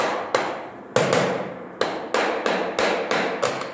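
Small claw hammer knocking on the edge of a laminate floor plank to tap it into the click joint of the neighbouring plank: about a dozen sharp knocks at an uneven pace, each ringing briefly.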